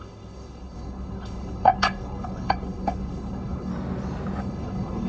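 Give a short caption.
Brass and steel lathe parts being handled against a cast-iron casting: a series of sharp metallic clinks and knocks.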